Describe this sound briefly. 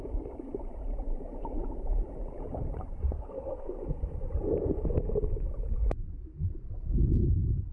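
Water sloshing and gurgling around a camera held underwater while snorkeling: a muffled, uneven low rumble.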